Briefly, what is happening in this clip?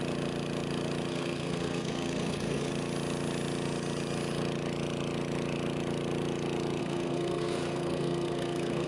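Pneumatic air knife (windshield cutout tool) running steadily, a hiss over a steady hum, as it cuts the old rubber from the edge of a truck's glass.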